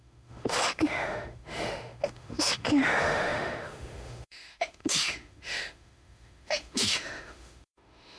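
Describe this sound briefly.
A woman sneezing again and again, the sneezes sharp and sudden and several coming close together in quick runs.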